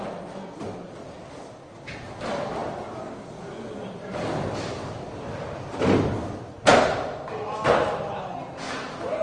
stere-atmo-schoeps-m-s-sk8
many kids skateboard indoors
indoors, kids, skateboarding